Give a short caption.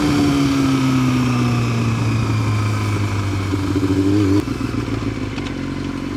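Sport motorcycle engine heard from the rider's seat.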